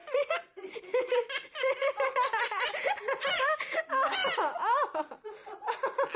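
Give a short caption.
A young woman giggling and laughing in quick, high-pitched bursts, with a few short pauses.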